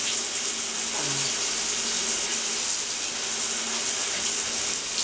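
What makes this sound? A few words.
running water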